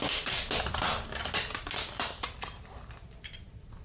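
A car tyre rolling over a metal wire fan grille and a clear plastic sheet, crushing them: a dense run of sharp cracks, snaps and metallic clinks for about two and a half seconds, thinning to scattered ticks.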